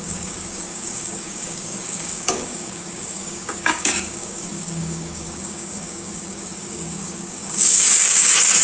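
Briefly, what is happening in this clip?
Onions frying gently in oil in a metal kadai, with a few clinks of a steel spoon.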